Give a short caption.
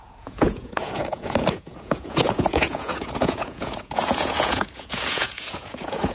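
Crumpled newspaper packing rustling, crinkling and tearing as a toy tractor is unwrapped from a cardboard box, in irregular bursts with short pauses and scattered sharp clicks from handling.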